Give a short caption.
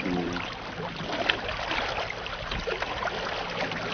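Water rushing and splashing along the hull of a Catalina 22 sailboat under sail, a steady wash with small surges.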